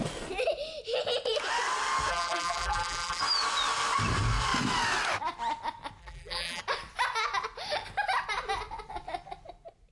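Young child laughing and giggling in repeated bursts, over a steady hiss for the first few seconds, with a low thud about four and a half seconds in; the laughter cuts off about ten seconds in.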